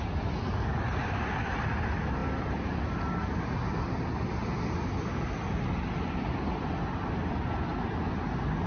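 Steady road traffic noise from cars passing on a wide city road, with a low engine hum standing out near the end before the sound cuts off suddenly.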